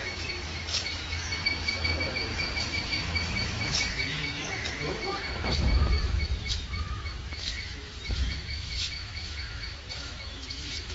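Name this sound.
cow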